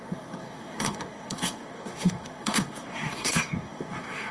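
Metal dip-can lids clicking and clinking as they are handled: a series of light, separate knocks, the loudest about three and a half seconds in with a brief ring.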